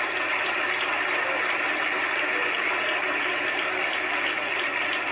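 A large crowd applauding, many hands clapping together at a steady level.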